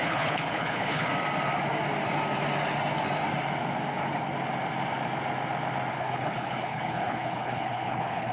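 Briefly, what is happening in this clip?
Caterpillar D8T bulldozer's diesel engine running steadily under load as the dozer pushes trees and brush.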